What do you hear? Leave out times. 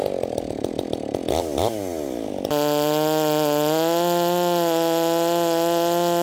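Husqvarna 371XP and Stihl MS 461 two-stroke chainsaws with modified mufflers cutting through big black cherry logs in short back-to-back clips. The engine note keeps sagging as the chain loads up in the cut and climbing back.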